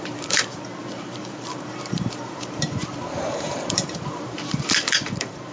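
Close handling noise: a sharp click about half a second in and two more in quick succession near the end, with faint ticks and scratches between.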